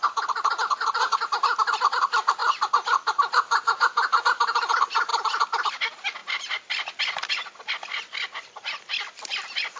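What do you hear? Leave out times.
Chukar partridges calling: long runs of rapidly repeated chattering notes.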